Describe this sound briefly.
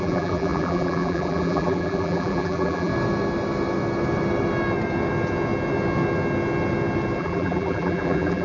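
Jet engine whine of a Boeing 737-300's CFM56 engines heard inside the cabin, over a steady rush and hum.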